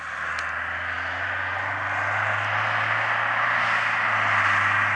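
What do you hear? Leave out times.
Ford Transit diesel van's engine running and revving as the van is driven across a field, getting louder as it comes nearer and fading as it drives off.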